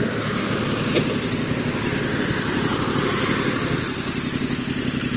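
Motorcycle engine idling steadily with an even low pulsing.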